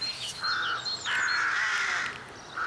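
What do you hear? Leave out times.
Morning bird chorus: many wild birds singing and calling together, with loud bursts of calls coming and going.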